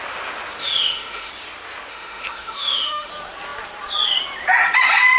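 A small bird repeats a short chirp that falls in pitch, about every second and a half. Near the end, louder, rougher calls from chickens come in.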